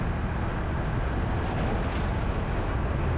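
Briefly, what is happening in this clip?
Steady low rumble of a moving vehicle, even and unbroken throughout.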